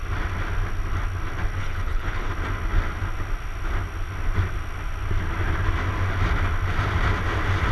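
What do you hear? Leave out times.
Steady low wind rumble on a ride-along camera's microphone while a mountain bike rolls along a paved road, with a continuous rattling hiss of tyres and bike parts.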